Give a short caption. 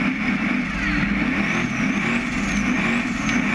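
Formula offroad buggy's engine running hard at high revs while climbing a steep dirt hill, heard from an onboard camera on the car.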